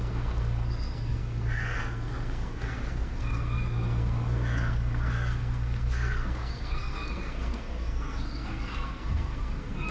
PORT DE PECHE AU REPOS Gamle Sørvågen, Sørvågen, Norvège - MOUETTES ET CLAPOTIS PORT DE PECHE
MOUETTES ET CLAPOTIS dans le port de Reine. Il est midi et tout est calme, pêcheurs, touristes et circulation.
Original record MixPré6II + DPA 4041 dans Cinela PIA2
Nordland, Norge, 18 August 2021